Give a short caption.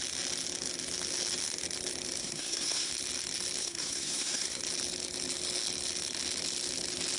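CO2 (MIG) welding arc laying a vertical-up weave bead, a steady, unbroken crackling hiss with fine irregular pops.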